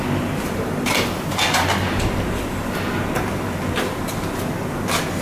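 Scattered light clicks and ticks, about seven spread over a few seconds, from wiring connectors and cables being handled behind a car stereo head unit while it is connected to 12-volt power.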